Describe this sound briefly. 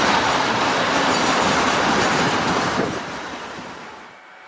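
Freight wagons rolling past at speed.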